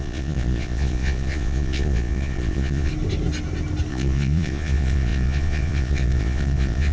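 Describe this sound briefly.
A dog panting steadily inside a moving vehicle, over the low rumble of the engine and road.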